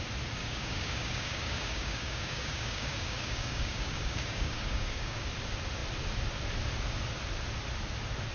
a storm arrives (Sony PCM D50, DPA4060)
Berlin, Germany, 5 October 2017